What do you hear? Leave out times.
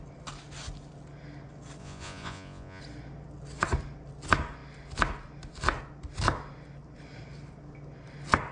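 Chef's knife dicing an onion on a bamboo cutting board.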